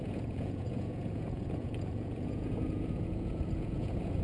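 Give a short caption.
Honda Transalp's V-twin engine running steadily in a low gear as the motorcycle rides over a rough, stony dirt track, its note rising and falling slightly with the throttle.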